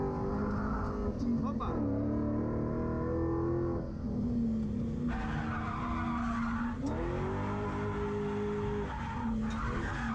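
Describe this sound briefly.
BMW E39 535i's V8 engine heard from inside the cabin while drifting.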